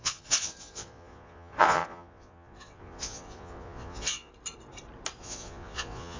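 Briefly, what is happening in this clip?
Sheet-steel parts of a dismantled microwave magnetron clinking and knocking against each other and the workbench as they are handled.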